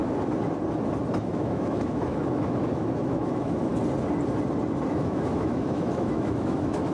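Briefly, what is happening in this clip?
Steam train running steadily, heard from an open carriage: a constant rumble of wheels on the rails with occasional light clicks over the rail joints.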